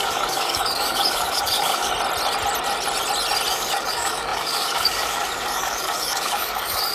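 Radio-controlled model crawler bulldozer driving slowly over gravel, giving a steady high-pitched squeal.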